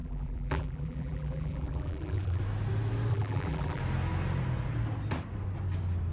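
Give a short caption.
The 1955 Gillig school bus's engine and drivetrain heard from inside the cab while driving.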